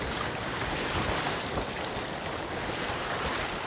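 Wind blowing across the microphone over choppy sea water washing along the side of a boat, a steady rushing noise.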